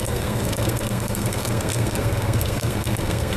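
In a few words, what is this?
hum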